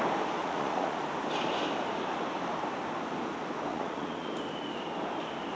London, UK - Fireworks 05 November
Fireworks recording on 05 November around 19:30; recorded with Roland R44e + USI Pro.